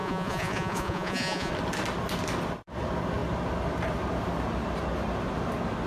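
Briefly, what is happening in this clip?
Plastic bag of shredded cheese crinkling and rustling as it is handled and emptied into a clear plastic bowl, giving bursts of crisp crackles and light clicks over a steady background hum.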